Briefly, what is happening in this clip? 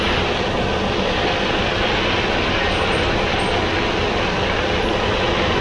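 Stir-frying.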